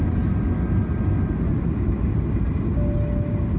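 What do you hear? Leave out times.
Steady low cabin rumble of a Boeing 737-800 on approach, its CFM56 engines and the airflow heard from a window seat beside the wing.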